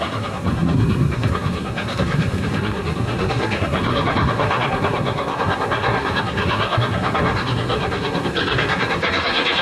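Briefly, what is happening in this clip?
Steam locomotive 60163 Tornado, a new-build LNER Peppercorn A1 Pacific, working a passenger train.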